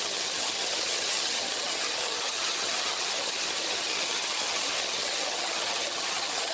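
Loud, steady hissing din of a bumper car rink in use, with no distinct bumps standing out.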